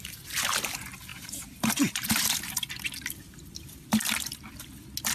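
Catch tipped from a bamboo fish trap into a plastic bucket holding a little water: dripping and splashing water with several sharp wet slaps and knocks as the eel and fish drop in, the loudest about two seconds in and again about four seconds in.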